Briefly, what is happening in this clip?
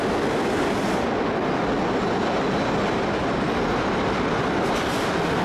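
New York City subway train running along the track, a steady loud rumble of wheels and running gear.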